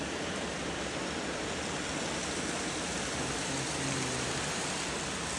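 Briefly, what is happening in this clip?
Rushing, churning noise of a tsunami bore breaking as it surges up a river.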